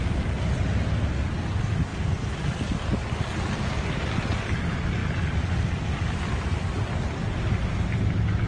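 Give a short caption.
Steady rain and wind noise on a phone microphone, with a low rumble, as vehicles drive past on a wet road.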